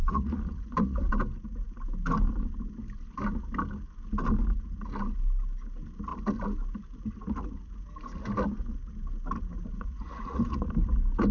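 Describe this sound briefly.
Small fishing boat on the water: irregular knocks and splashes against the hull, over a steady low rumble.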